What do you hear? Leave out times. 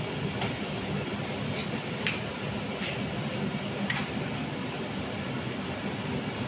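Onions frying in oil in a nonstick frying pan: a steady sizzle with occasional pops.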